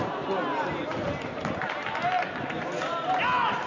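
Footballers shouting and calling to each other during play, over a noisy outdoor background with a few sharp knocks, the loudest calls high-pitched near the end; the sound changes abruptly just before the end.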